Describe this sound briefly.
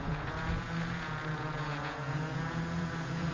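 Model airplane's motor and propeller running steadily at cruise, heard from a camera mounted on the plane itself, with a steady hum under rushing wind noise.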